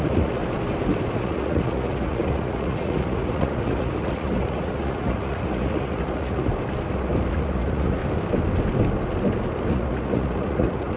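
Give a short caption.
Road noise inside a moving car's cabin.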